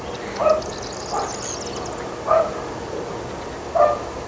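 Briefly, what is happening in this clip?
A dog barking: about six short barks at uneven gaps, over a faint steady hum.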